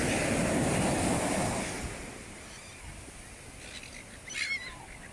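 Ocean surf breaking and washing up the sand, loud for about the first two seconds and then softer. A gull gives a short call near the end.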